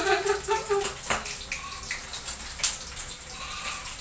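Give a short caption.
Fish frying in hot oil in a pan over an open fire: a steady sizzle with sharp pops and spatters throughout.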